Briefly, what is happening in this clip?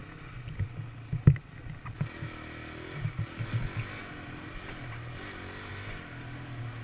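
Dirt bike engine running as the bike is ridden along a rough dirt trail, the throttle opening and easing off.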